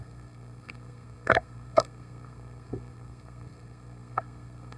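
Two sharp clicks about half a second apart, then a couple of fainter ticks, over a low steady hum.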